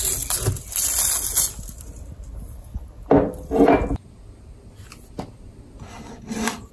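Coarse salt poured over raw cockles in a metal steamer basket, a hiss of grains for the first second and a half, then two sharp knocks about half a second apart as shell or bowl hits against the shells. The salt is for purging the cockles of grit.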